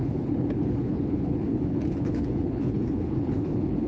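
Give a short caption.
Jet airliner cabin noise in flight: a steady low drone from the turbofan engines and the air rushing past the fuselage, heard from a window seat.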